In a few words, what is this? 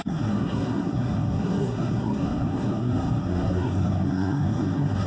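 hand tool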